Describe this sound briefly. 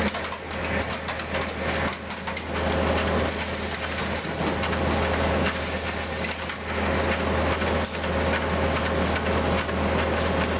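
A 1989 Finn-Power TP 3015 CNC turret punch press with shear running its program and cutting sheet stock. There is a steady low hum and a constant mid-pitched whine under dense mechanical noise, with several brief dips in level.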